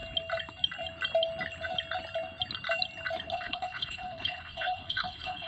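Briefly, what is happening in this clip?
Bells hung on a herd of cattle and water buffalo, clanking in a continuous irregular jumble of overlapping ringing strokes.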